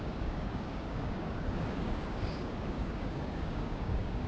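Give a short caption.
Ocean surf washing steadily onto the beach, with wind rumbling on the microphone.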